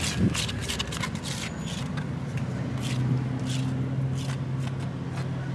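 Repeated short scrapes and paper rustles as rujak fruit and its thick chili sauce are scraped out of a stone mortar onto brown wrapping paper, with a steady low hum starting about two and a half seconds in.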